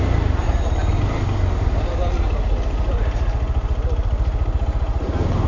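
GPX Demon GR165R sport bike's single-cylinder engine running as it is ridden slowly in second gear, under a steady heavy low rumble.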